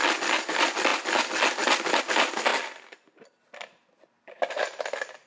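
Plastic numbered raffle tokens rattling inside a plastic draw box as it is shaken hard: a dense, rapid clatter that stops about three seconds in, followed by two short rattles near the end.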